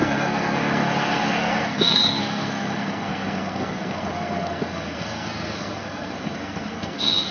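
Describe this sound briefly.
Auto-rickshaw engine running as it rides through city traffic, heard from inside the open cabin, its pitch rising and falling with speed. Several short horn toots from the surrounding traffic sound during it.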